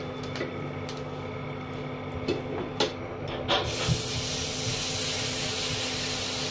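Rice-and-semolina pancake batter sizzling on a hot, oil-greased nonstick pan. The loud, steady hiss starts suddenly about three and a half seconds in as the batter goes onto the pan, after a few light clicks.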